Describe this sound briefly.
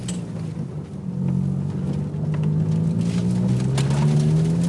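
Citroën Saxo's engine heard from inside the cabin while driven hard.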